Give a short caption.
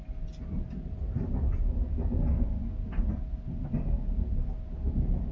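Running noise of a KTX high-speed train heard from inside the carriage.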